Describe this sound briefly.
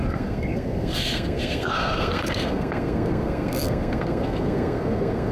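Steady wash of wind and shallow sea water around a wading angler.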